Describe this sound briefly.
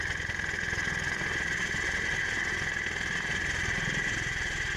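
V-22 Osprey tiltrotor's turboshaft engines and rotors running steadily: a constant high whine over a wide rumbling rush that neither rises nor falls.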